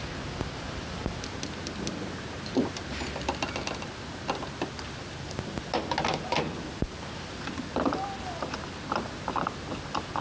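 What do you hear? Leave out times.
Scattered clicks and clunks of a fuel nozzle and pump being handled at a filling station, heard from inside the car.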